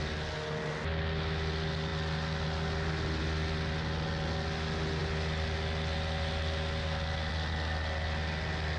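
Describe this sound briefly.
Paramotor engine and propeller running at cruising power in flight, heard close up from the pilot's harness, with the engine's pitch stepping up and down several times as the throttle changes. Wind rushes over the microphone.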